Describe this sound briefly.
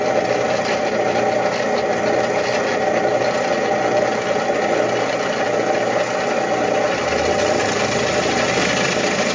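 Old drill press running with a twist bit cutting into a stainless steel cigarette-lighter cap, the motor's steady hum underneath.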